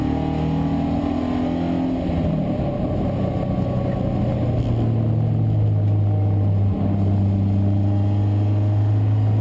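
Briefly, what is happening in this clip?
BMW E36 318iS race car's four-cylinder engine, heard from inside the cabin, revving up and changing gear repeatedly under racing acceleration.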